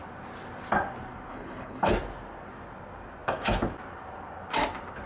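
Kitchenware being handled on a counter: about five separate sharp knocks and clacks over six seconds, then a few faint small taps near the end.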